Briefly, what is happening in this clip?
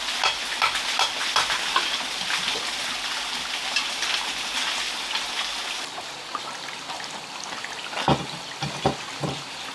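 Hammer forging an iron pan.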